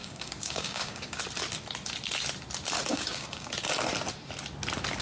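Crinkly wrapper of a Topps baseball card pack being torn open and crumpled by hand: a faint run of irregular crackles.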